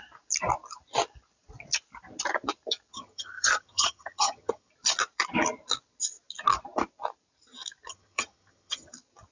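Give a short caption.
Eating sounds: chewing and irregular sharp crunches and wet clicks as raw crab and Thai salad are bitten and chewed.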